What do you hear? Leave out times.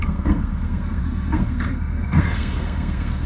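Porsche Cayenne S's 4.5-litre V8 engine running steadily at low revs as the SUV crawls off-road.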